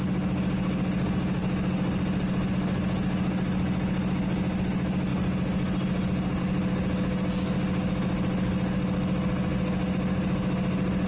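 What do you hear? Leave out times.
Diesel freight locomotive idling, a loud steady hum with unchanging tones.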